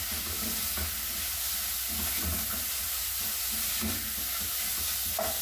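Grated carrot and onion sizzling in hot oil in a stainless steel frying pan while a spatula stirs and scrapes through them. A short knock about three and a half seconds in and a sharper one near the end.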